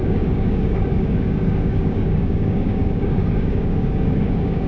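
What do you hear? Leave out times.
New Holland CR 5.85 combine harvester running steadily while harvesting, heard from inside the cab: an even machinery drone with a steady whine over it.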